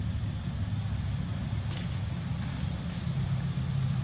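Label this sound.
engine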